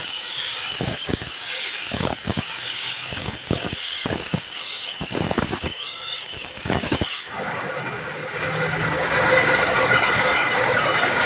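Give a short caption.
Steel katar blade being ground on a motor-driven abrasive grinding wheel: a continuous, high-pitched metal-grinding screech that wavers as the blade is pressed and moved across the wheel.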